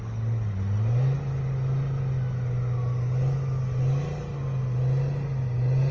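Off-road vehicle engine revving hard and held at high revs, its pitch stepping up about half a second in and then wavering slightly, as the vehicle strains to get out of deep mud.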